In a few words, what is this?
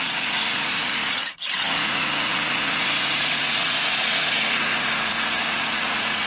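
motor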